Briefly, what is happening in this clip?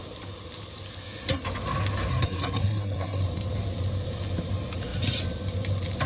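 Grilled cheese sandwiches frying in a pan on a single-burner propane camp stove, with scattered clinks and scrapes of a utensil against the pan as they are lifted out, over a steady low hum.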